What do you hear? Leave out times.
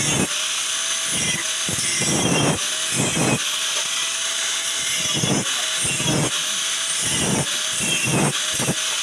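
Corded angle grinder with a cutting disc running at full speed while cutting notches into square metal tubing: a steady high whine with the rasp of the disc biting into the metal again and again.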